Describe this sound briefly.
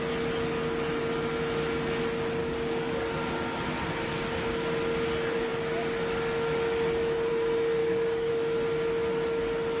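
Steel sheet equalizing (roller-levelling) machine running: a steady industrial hum with a strong, unchanging tone over an even mechanical noise.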